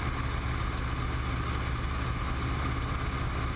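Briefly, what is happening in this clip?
WACO YMF-5 biplane's seven-cylinder Jacobs radial engine and propeller droning steadily at cruise power in flight, heard from the open cockpit with wind rushing past.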